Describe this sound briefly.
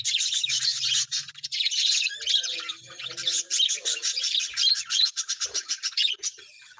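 A colony of budgerigars chattering and chirping together, a dense, rapid high warble that comes in long stretches with short lulls between them.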